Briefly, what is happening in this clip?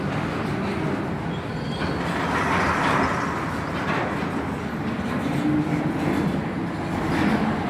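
Steady mechanical rumble of heavy port machinery, with scattered metallic clanks and knocks.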